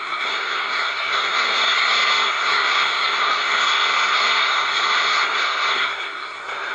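Steady rushing hiss from riding a bicycle on a paved road, wind and tyre noise picked up by a bike-mounted action camera, easing briefly about six seconds in.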